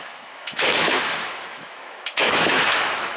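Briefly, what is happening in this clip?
12-gauge Browning Auto 5 long-recoil semi-automatic shotgun firing slugs.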